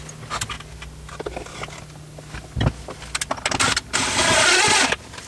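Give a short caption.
Cordless drill running in two short bursts.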